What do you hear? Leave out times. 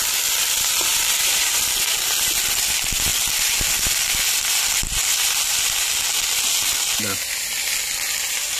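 Cauliflower florets sizzling as they fry in hot oil in a kadai.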